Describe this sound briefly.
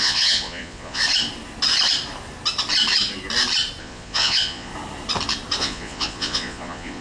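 A spoon stirs and scrapes hand-rearing formula in a small glass cup, clinking against the glass again and again. Young lovebirds squawk and chirp.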